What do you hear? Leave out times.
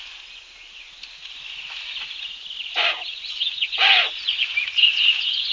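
Small birds chirping and singing without a break in the background.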